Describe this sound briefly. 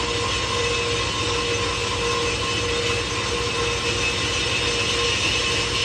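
JET horizontal metal-cutting band saw running, its blade sawing through a steel channel: a steady whine over a low, evenly pulsing hum.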